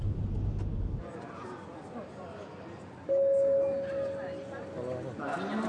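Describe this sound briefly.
Inside a Mercedes-Benz car driving in the rain.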